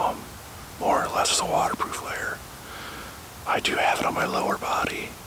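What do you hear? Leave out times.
A man whispering in short phrases with brief pauses.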